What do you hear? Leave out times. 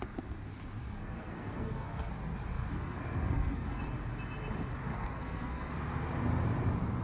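City street traffic heard from the sidewalk.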